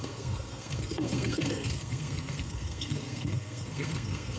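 Water running from a tap, with two sharp knocks about a second in.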